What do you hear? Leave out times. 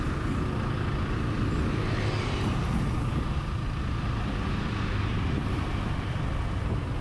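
Motorcycle engine running at a steady pace while riding, with a constant low hum of engine and road noise.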